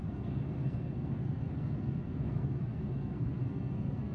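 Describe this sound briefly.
Steady cabin noise inside a Boeing 787-9 at cruise: an even, low roar of airflow and the GEnx-1B turbofan engines, with a faint steady high tone above it.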